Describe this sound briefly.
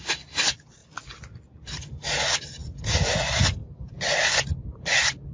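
A sharp knife with a blade made from bearing steel slicing through a block of green floral foam. The cuts are scratchy and rasping.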